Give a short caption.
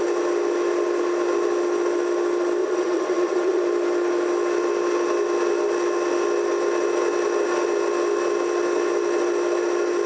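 A shop vacuum hooked to a Bosch table saw's dust hose runs with a steady hum and hiss.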